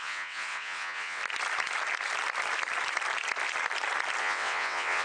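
A crowd applauding steadily, with sharp individual claps from hands close by.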